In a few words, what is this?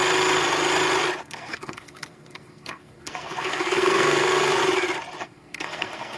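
sewing machine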